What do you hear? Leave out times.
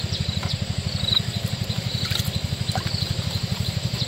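A bamboo boat being rowed on a lake: water trickling around the oars over a low steady hum.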